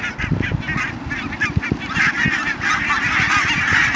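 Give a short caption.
A large flock of barnacle geese calling all together, many overlapping calls in a dense chorus.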